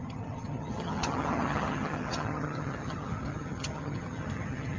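Low, steady rumble of a car rolling slowly, with a wash of road noise swelling about a second in and faint ticks every second or so.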